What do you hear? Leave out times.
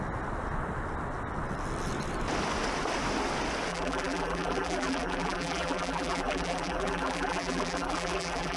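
Rushing water of river rapids, a steady rush with a few short splashes.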